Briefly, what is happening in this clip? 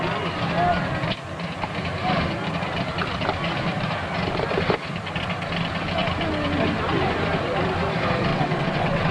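Mud-bog truck on tractor tires, its engine running hard through a deep mud pit. The pitch rises and falls.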